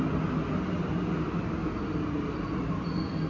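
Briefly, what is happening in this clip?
Alstom rubber-tyred metro train of Santiago Metro Line 2 coming into the station.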